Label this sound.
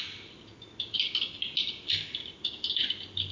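keyboard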